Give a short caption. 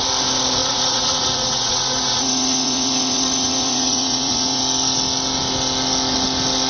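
Saito FG-90R3 three-cylinder gasoline radial engine running steadily at high throttle with its propeller turning, on its first run-up.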